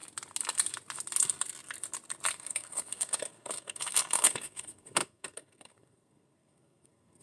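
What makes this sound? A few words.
plastic wrapper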